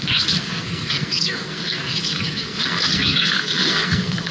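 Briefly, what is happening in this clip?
Birds calling over and over, with the sloshing and splashing of a young African elephant wading in a muddy waterhole.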